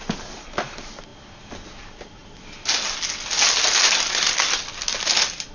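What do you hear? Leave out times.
Cardboard LEGO set boxes being handled and set down on a table: scattered knocks and scrapes.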